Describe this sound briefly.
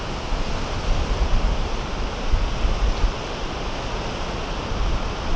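Small lake waves breaking, a steady wash of surf.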